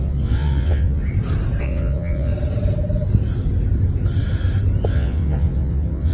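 Tropical forest ambience: a steady, high-pitched insect drone, with short bird calls repeating over it and one brief trill about one and a half seconds in.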